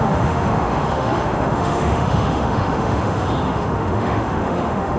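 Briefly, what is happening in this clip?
Ducks and other birds calling, with many short chirps and whistles and a few quacking calls, over a steady rushing background.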